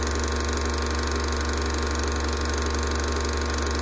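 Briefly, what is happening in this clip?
Steady mechanical whir and hum of a 16mm cine projector running, with no change in pitch or level.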